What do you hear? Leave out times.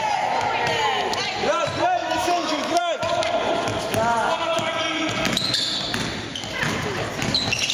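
A basketball being dribbled and bouncing on a sports-hall floor during play, under steady shouting voices from the players and bench. The sound carries the echo of a large hall.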